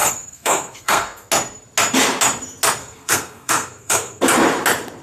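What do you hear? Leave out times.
Hammer driving nails into timber.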